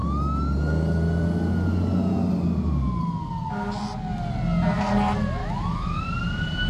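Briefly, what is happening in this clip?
Fire truck's diesel engine revving as it pulls out onto a wet road.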